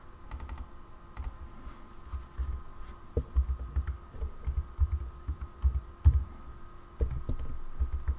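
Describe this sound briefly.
Typing on a computer keyboard: irregular keystrokes, some in quick runs, as text is entered, over a faint steady hum.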